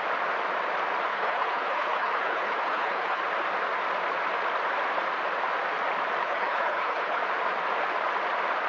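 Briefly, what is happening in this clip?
Mountain stream flowing over rocks.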